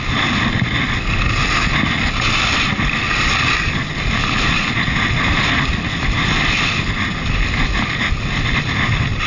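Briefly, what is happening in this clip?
Wind rushing over the camera's microphone while skiing downhill, mixed with the hiss and scrape of skis sliding on the snow.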